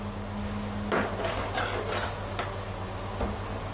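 A single sharp knock about half a second in, followed by a few light taps and rustles, over a steady low hum.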